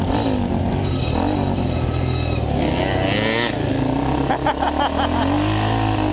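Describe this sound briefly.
Dirt bike engine heard from on board, running continuously with its pitch rising and falling as the throttle opens and closes along a trail.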